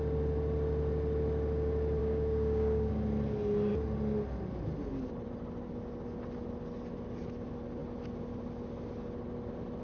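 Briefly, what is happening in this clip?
Class 158 diesel multiple unit's underfloor diesel engine, humming steadily at idle.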